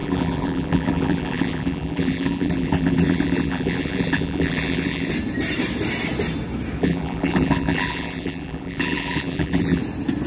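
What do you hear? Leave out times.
Freight train tank cars rolling past close by: a steady rumble and clatter of steel wheels on the rails, with a high wheel squeal at times.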